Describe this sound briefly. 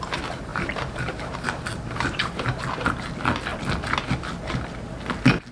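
A knife and fork cutting thick grilled ribeye steaks on plates: repeated clicks and scrapes of cutlery against the plates, with some eating sounds.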